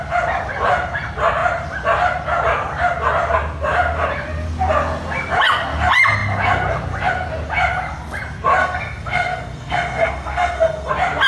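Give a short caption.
Dogs barking and yapping in repeated short volleys, with brief pauses between.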